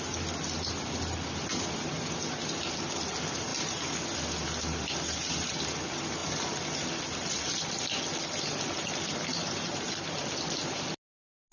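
Sabudana vadas deep-frying in hot oil in an iron kadhai, a steady sizzling hiss, with occasional light clicks of a steel spatula against the pan as they are turned. The sound cuts out briefly near the end.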